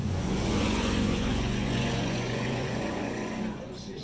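Applause with cheering from a State of the Union audience, heard through a television's speaker. It swells up right after the end of a spoken line and eases near the end.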